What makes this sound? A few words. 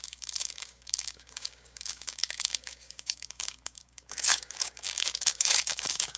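foil wrapper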